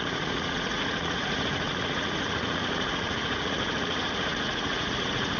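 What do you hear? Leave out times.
Steady hum of the camera aircraft's rotors and motors, with a constant whine over a noisy rush and no change in pitch.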